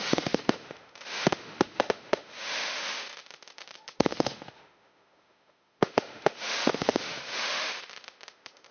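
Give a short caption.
Fireworks display.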